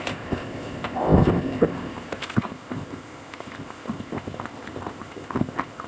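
A small boat's outboard motor runs at a steady low hum, which stops about two seconds in. After that come irregular light knocks and taps, with wind and water around the boat.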